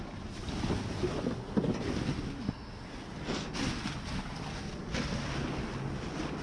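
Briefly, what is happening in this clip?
Plastic trash bags, paper and cardboard boxes rustling and clattering as they are rummaged through by hand, in many short irregular bursts over a steady low rumble.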